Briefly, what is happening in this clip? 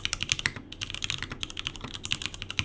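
Fast, continuous typing on an Omnitype Bauer Lite custom mechanical keyboard with stock Cherry MX2A Black linear switches, a polycarbonate plate in an isolation mount, and GMK keycaps: a dense run of keystroke clacks. It breaks off in brief pauses a few times.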